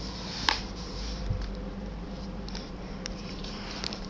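Handling noise: a low rumble of the recording phone being moved about, with a sharp click about two-thirds of a second in, a dull thump about one and a half seconds in, and a few lighter clicks after, from the laptop being handled.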